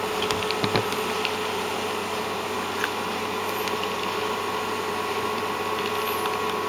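Steady background hum and hiss, with a few faint ticks about half a second in and another about two and a half seconds in.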